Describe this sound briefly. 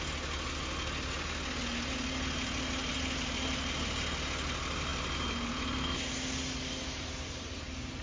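A heavy engine running steadily, like construction machinery.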